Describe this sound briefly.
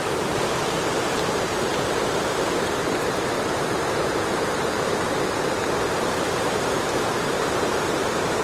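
A flash-flooded creek rushing steadily: a small creek swollen by heavy downpours into a wide, fast torrent of floodwater.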